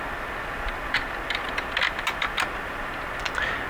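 A few faint, irregular clicks of computer input buttons, most of them between one and three seconds in, as the last few digitized symbols are undone.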